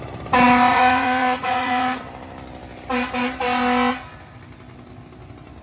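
Grover 21-inch Stutter Tone air horn blasting twice: a first blast of about a second and a half with one brief break, then a shorter stuttering blast cut off twice before it ends.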